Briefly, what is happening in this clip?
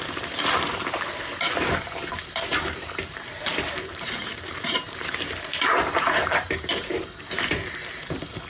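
A wooden spoon stirring chicken pieces and masala in a large metal pot: irregular wet scraping and squelching, with sharp knocks of the spoon against the pot.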